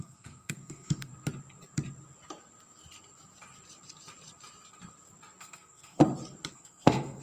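Wooden rolling pin rolling out momo dough on a chapati board: a brief rubbing at the start, then scattered light clicks and knocks as the pin moves, with two louder thumps about a second apart near the end.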